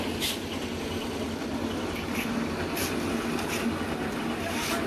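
Engine of a portable concrete mixer running steadily, with a few sharp clinks and scrapes of work on top.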